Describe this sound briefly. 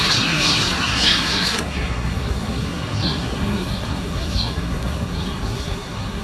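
Outdoor ambience: small birds chirping over a steady low rumble.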